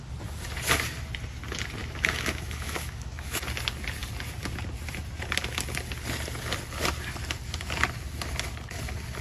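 Large plastic bag of sand crinkling and rustling as it is carried in and set down, with footsteps on dirt, in irregular crackles and scrapes over a steady low background rumble.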